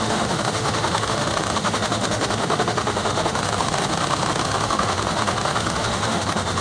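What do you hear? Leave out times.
Top Fuel dragster's supercharged nitromethane V8 idling before its run: a loud, steady, rapid crackling rattle that does not change.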